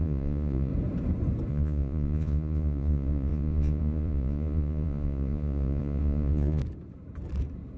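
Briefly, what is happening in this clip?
Car cabin noise while driving: a steady low rumble of engine and road.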